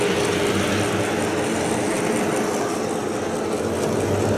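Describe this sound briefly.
Model locomotive's small electric motor and gear drive running steadily, a whirring, gear-grinding mechanical sound with wheel noise from the track.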